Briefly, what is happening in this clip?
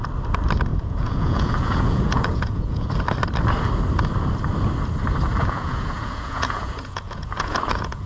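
Wind buffeting a helmet-mounted camera while a mountain bike is ridden along a dirt trail, its tyres rumbling and rattling over the bumps.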